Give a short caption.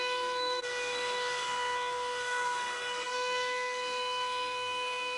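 Router spindle of a gantry wood-slab flattening machine running with a steady high-pitched whine while its surfacing cutter takes a finishing pass across a wood slab, the pitch dipping slightly now and then under load.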